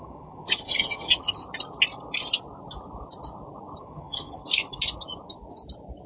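Water spattering and dripping in short, irregular splashes as freshly repotted bonsai are soaked, water draining through the soil until it runs clear.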